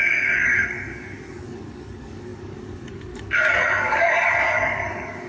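DX Blazar Brace toy playing Ultraman Blazar's recorded grunts through its small speaker. One shout tails off about a second in, and another starts about three and a half seconds in and fades over the next two seconds.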